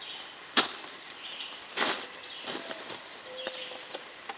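Kiln bricks being set by hand: a sharp knock of brick on brick about half a second in, then scraping and shuffling of bricks and mortar.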